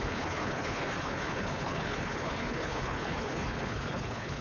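Steady road traffic on a busy city street: cars and a double-decker bus driving past, with a low engine rumble and tyre noise.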